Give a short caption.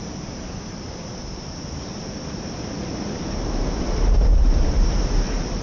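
Steady high chirring of crickets as an outdoor ambience bed.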